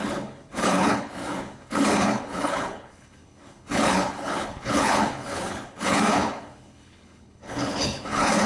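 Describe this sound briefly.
Roubo-style frame saw resawing a walnut board a little over 4 inches wide by hand, its blade rasping through the wood in repeated back-and-forth strokes.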